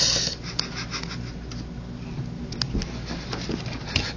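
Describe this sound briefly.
Rustling and scraping close to the microphone, as of clothing and hands rubbing against the camera.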